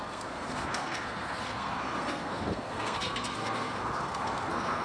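Horse-drawn plough at work behind a pair of heavy draught horses: the metalwork of the plough and harness rattling and clinking steadily as they pull, with a cluster of sharper clinks about halfway through.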